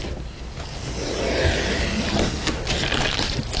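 Tape being peeled off the border of a watercolor on Mitz Terraskin paper: a rasping, tearing peel that grows louder about a second in, with a few sharp clicks near the end.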